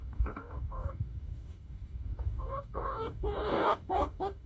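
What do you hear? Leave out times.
Hens clucking in short separate calls.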